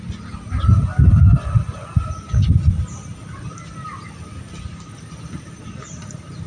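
Birds chirping and calling faintly in the background, with two low muffled bumps on the microphone, about a second in and again near three seconds.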